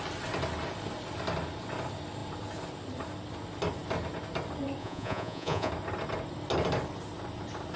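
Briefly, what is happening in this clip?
Hot liquid sizzling and bubbling in a stainless steel pot on a gas stove.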